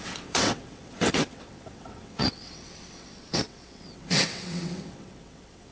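About seven faint, scattered knocks and clicks over an open meeting-room microphone, with a faint thin high tone wavering through the middle and a brief low hum near the end.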